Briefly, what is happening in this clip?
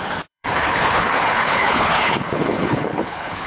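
Highway traffic noise: cars and trucks passing, a steady mix of tyre and engine sound.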